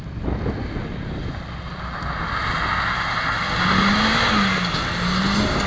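Rally car at speed, its rushing tyre noise growing louder from about one and a half seconds in. From about halfway through, the engine note rises and falls.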